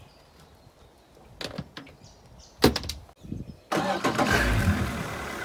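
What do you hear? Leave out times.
Scattered knocks and clunks of gear being handled on an aluminium boat hull.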